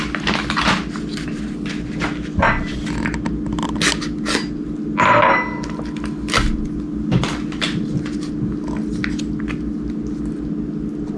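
Foil-laminate MRE retort pouch crinkling and tearing as it is ripped open by hand, a run of irregular short crackles with one louder rip about halfway through. A steady low hum runs underneath.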